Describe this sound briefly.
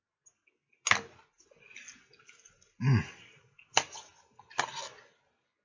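Close-up eating sounds of a man working on pork ribs: wet lip smacks, sharp mouth clicks and chewing in irregular bursts.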